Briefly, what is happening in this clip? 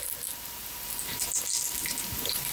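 Close-up wet, sticky squelching and crackling of a ripe, juicy mango as its skin is peeled away and the flesh is pulled apart by hand, in many small irregular clicks.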